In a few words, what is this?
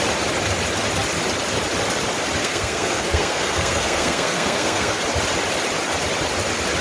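rain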